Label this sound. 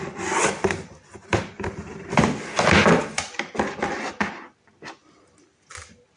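cardboard box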